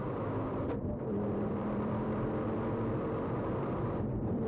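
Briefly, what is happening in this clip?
Ford Focus ST track car engine heard loud from inside the cabin under hard acceleration.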